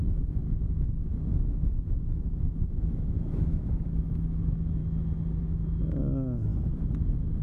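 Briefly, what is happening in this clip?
Honda CTX1300 motorcycle cruising at steady highway speed: an even engine drone under loud wind rush on the microphone.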